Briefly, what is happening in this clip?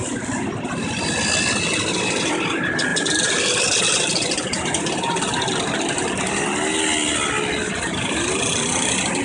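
Many scooters and motorcycles, mostly Vespas, running together as a group rides off slowly, engines idling and revving up and down over one another.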